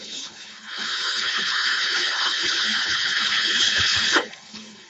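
Long draw on a dual-coil IGO-W rebuildable dripping atomizer built to about 0.6 ohms: a steady hiss of air pulled through the firing coils for about three and a half seconds, cutting off sharply.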